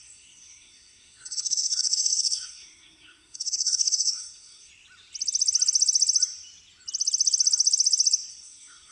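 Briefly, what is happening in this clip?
Chipping sparrow singing: first a run of short, high chips.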